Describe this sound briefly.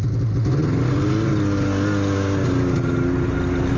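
Snowmobile engine running under way, its pitch rising and falling with the throttle as the sled is ridden along a bumpy trail.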